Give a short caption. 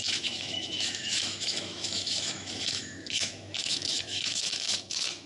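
Sheet of paper being handled, folded and creased by hand into a paper boat.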